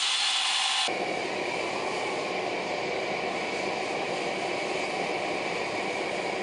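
A belt grinder grinding a steel knife blank for about two seconds. Then a gas forge's burner runs with a steady, even rushing noise.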